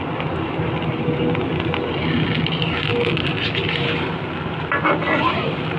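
Batter paratha frying in a little oil in a pan, sizzling steadily. A few sharp knocks of a spatula against the pan come through the middle and near the end.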